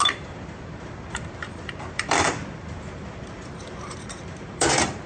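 Metal hand tools clicking and clinking on a TH350 transmission's accumulator cover and case as the cover is pried out and the accumulator pushed in: a few sharp metallic clicks with small ticks between, the loudest about two seconds in.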